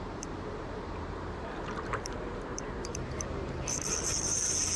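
Shimano Ci4 spinning reel cranked to retrieve line on a hooked salmon, a steady high whirring that starts about four seconds in, over low water and handling noise with a few scattered clicks before it.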